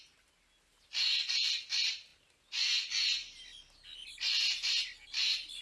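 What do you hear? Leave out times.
Racket-tailed treepie calling over and over.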